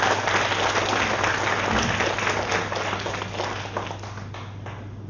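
Audience applauding, dense at first and dying away about four seconds in.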